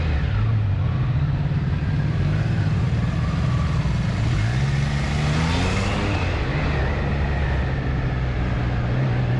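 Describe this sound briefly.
Motorcycle engine running at road speed with a steady drone under a rush of wind noise.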